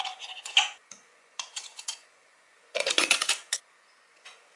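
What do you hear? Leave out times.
Food-prep handling sounds: scattered clicks, knocks and rustles as ingredients go into a plastic chopper cup and utensils are handled.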